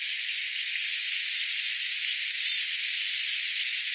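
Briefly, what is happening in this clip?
Small wild songbirds giving short, high, scattered chirps and calls, with a few quick runs of repeated notes, over a steady high hiss.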